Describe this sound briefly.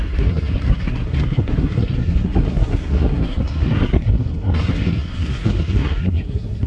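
Wind buffeting the microphone of a camera worn by a rider on a mountain bike descending a dirt singletrack, over a steady rumble of the ride.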